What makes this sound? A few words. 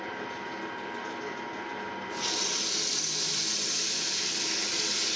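lathe sanding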